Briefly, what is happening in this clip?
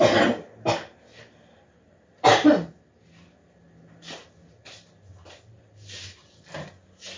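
A person coughing.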